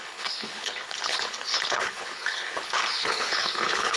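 Irregular sharp clicks and rattles of a beaded strand door curtain being pushed aside, mixed with footsteps. The clicks come in an uneven run and are loudest about three seconds in.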